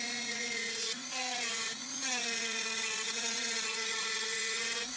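Dremel rotary tool running at high speed with a steady whine as its bit grinds the spiral yarn slot in the side of a beech bowl. The pitch dips briefly as the bit bites into the wood, about a second in, again at two seconds, and near the end.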